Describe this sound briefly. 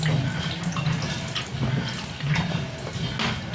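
Wet mouth sounds of a person eating rice and dal: soft chewing and lip smacks as scattered small clicks.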